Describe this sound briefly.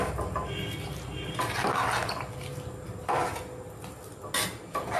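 A steel ladle stirring rice into gravy in an aluminium pressure cooker: irregular scrapes and knocks of metal against the pot.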